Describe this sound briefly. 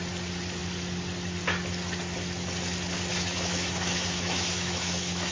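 Tomato paste frying in hot oil with onion and spice paste.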